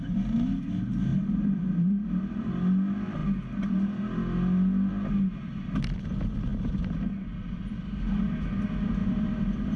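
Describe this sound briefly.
331-cubic-inch small-block Ford V8 in a Fox-body Mustang pulling hard down the drag strip, heard from inside the cabin, its pitch rising and falling through the gears. On this pass the driver says a missed shift into third dropped the car into first gear and set it shaking badly.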